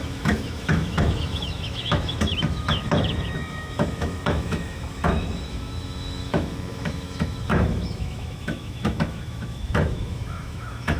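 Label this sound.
knocking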